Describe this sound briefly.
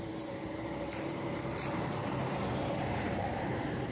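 A motor vehicle driving past.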